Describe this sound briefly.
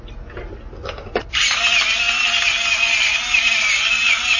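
Spoon and food containers clinking and scraping against a ceramic bowl as food is scooped in.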